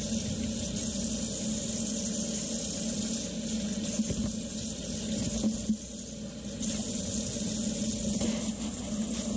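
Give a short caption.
Kitchen faucet running steadily into a sink while raw seal flippers are rinsed by hand under the stream, with a steady low hum beneath the rush of water.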